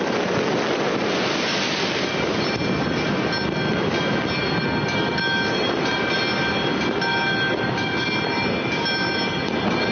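A dense, continuous din of New Year fireworks and firecrackers popping and crackling across the city, with many sharp bangs and horns tooting throughout.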